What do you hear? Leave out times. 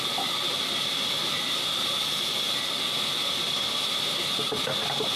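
Sawmill band saw running and cutting through a log, a steady high-pitched whine over a hiss.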